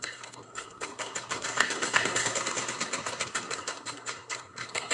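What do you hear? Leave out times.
Sewing machine stitching piping onto a fabric hem, its needle mechanism clicking in a steady rhythm.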